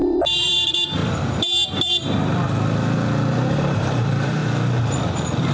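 Vehicle horns beeping several times in the first two seconds, short honks with a couple of quick beeps near the end. After that a motorcycle engine runs steadily at low speed.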